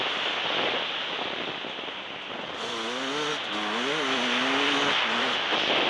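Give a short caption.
Husqvarna WR300 two-stroke enduro motorcycle engine at speed, its pitch rising in repeated runs as the rider accelerates and shifts up several times. A loud steady rush of wind over the microphone runs underneath.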